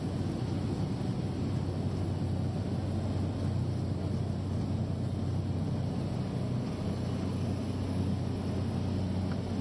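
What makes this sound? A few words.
turboprop airplane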